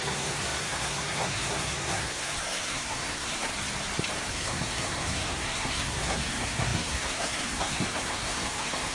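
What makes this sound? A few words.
rain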